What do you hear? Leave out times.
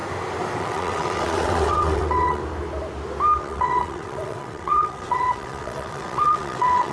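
Ryuun Denki audible pedestrian signal for the visually impaired, playing the cuckoo call through its pole-mounted speaker.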